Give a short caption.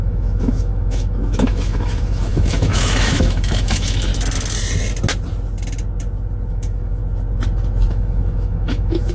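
Eating and handling sounds: short clicks of a utensil and food container.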